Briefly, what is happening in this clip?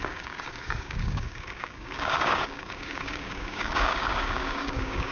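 Varla Eagle One electric scooter on chunky off-road tyres rolling down a loose gravel and dirt trail: a continuous noisy rumble with many small rattles and knocks over the stones, growing gradually louder through the ride.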